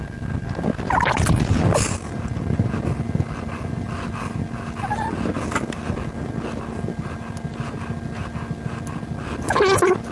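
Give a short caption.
Fingers working a rubber toothed timing belt into a 3D-printed plastic belt tensioner.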